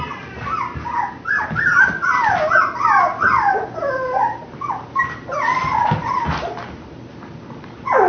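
Five-week-old mini Swiss Mountain Doodle puppies yipping and whining as they play: a quick run of short, high, falling calls, then one longer whine sliding down in pitch near the end.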